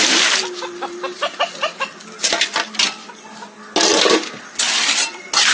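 Wet concrete tipped out of a metal pan, then scraped and spread with a steel trowel: a rush as it pours, knocks and scrapes, and a second rush about four seconds in as the pan is emptied. A short steady animal call sounds about half a second in.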